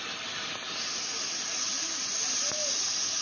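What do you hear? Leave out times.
Oxy-fuel cutting torch hissing steadily as it cuts through the steel frame of a heavy dump truck.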